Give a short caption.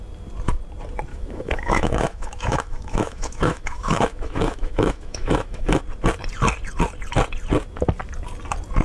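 Ice coated in matcha powder being bitten and chewed.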